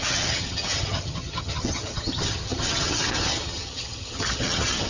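A dog panting, a string of irregular breathy puffs.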